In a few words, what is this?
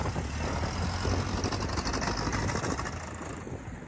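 vehicle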